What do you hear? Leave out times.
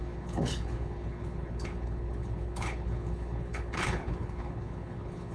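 Diced raw chicken tipped from a plastic cutting board into a skillet: a few separate soft knocks and taps of the pieces and board against the pan, over a steady low hum.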